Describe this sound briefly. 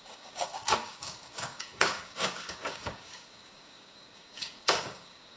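Scattered knocks, taps and scrapes of a whole raw fish and kitchen things being handled on a plastic cutting board.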